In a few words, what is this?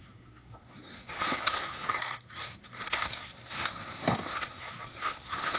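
corn husks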